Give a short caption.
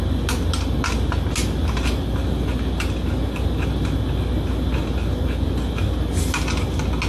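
Scattered small metallic clicks and ticks of a screwdriver and screws being worked out of a 720K floppy drive's metal housing, in irregular clusters with one sharper click late on, over a steady low hum.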